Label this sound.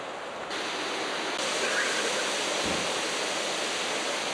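dam spillway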